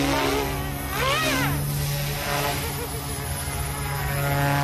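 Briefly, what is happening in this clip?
Goosky S2 micro electric RC helicopter in flight.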